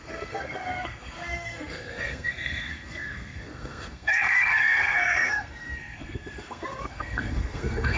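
Chickens clucking in short, scattered calls. One loud rooster crow, the loudest sound, starts about four seconds in and lasts about a second and a half.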